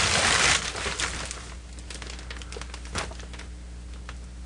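Plastic tarp crinkling and rustling as a hand presses and smooths it flat. It is loudest in the first second, then fainter rustles and a few light clicks follow.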